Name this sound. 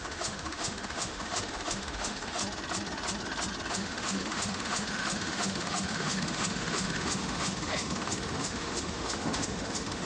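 diesel locomotive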